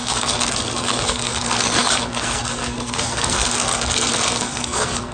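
Plastic packaging crinkling and rustling continuously as hands rummage inside a white mailer envelope for small bagged items, over a steady low hum.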